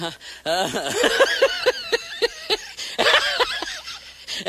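A person laughing in quick, high-pitched 'ha' bursts, about five a second, with a second laughing fit a little past the middle.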